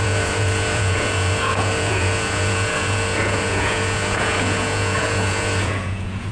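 Electric pressure washer running steadily, a constant motor-and-pump hum with spray hiss, cutting off near the end.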